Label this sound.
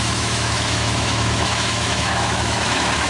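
diesel engine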